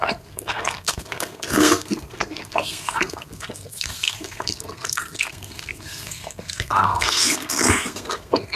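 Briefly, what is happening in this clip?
Close-miked eating: long wet slurps of spicy cream fire noodles, with chewing in between.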